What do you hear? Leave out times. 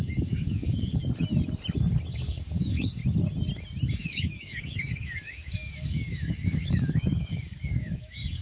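Many birds chirping and calling over one another in quick, wavering notes, over a steady low rumble.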